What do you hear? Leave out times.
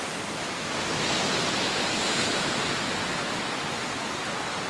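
Ocean surf.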